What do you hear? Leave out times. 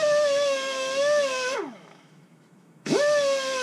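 High-speed die grinder spinning a small sandpaper roll, chamfering and deburring the oil galley openings in a cast engine block.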